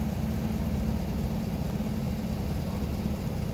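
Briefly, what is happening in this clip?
A vehicle engine idling steadily, a low even rumble.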